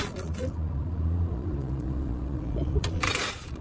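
Metal skewers clinking and rattling against each other in two short bursts, one at the start and another about three seconds in.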